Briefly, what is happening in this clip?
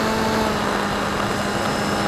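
The electric motor and pusher propeller of an AXN Floater Jet RC plane, heard from a camera on board in flight: a steady, loud drone with wind rushing over the microphone.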